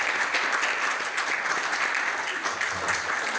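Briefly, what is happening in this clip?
Audience applauding.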